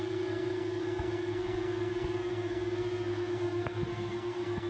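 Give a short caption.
FPV quadcopter's brushless motors and propellers whining in flight, a steady buzzing tone.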